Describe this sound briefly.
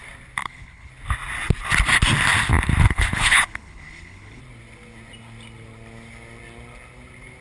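Jet ski engines running on a lake: a passing jet ski's engine rises and falls in pitch.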